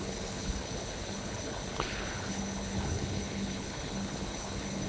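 Steady background hiss with a low electrical hum coming and going, the room tone of a television studio recording. There is a faint tick about two seconds in and a sharp click near the end.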